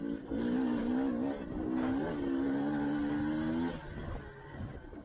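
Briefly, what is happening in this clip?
KTM 300 XC-W TPI two-stroke dirt bike engine under way, the throttle opening and closing, with its pitch rising on each pull several times.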